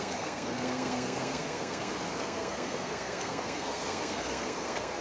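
River water rushing, a steady even hiss of flowing water.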